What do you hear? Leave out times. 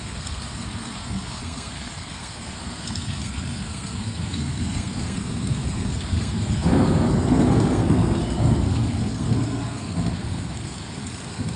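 Steady rain falling, with thunder rumbling again and again.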